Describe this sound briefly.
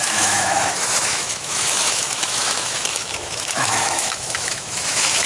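Dry reed stalks and grass rustling and crackling as they are pushed and handled, with scattered sharp snaps.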